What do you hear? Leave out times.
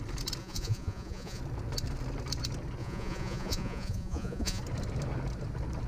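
Mountain bike ridden fast down a dry dirt trail: wind buffeting the action camera's microphone as a steady low rumble, over tyres rolling on dirt, with frequent sharp clicks and rattles from the bike and loose stones.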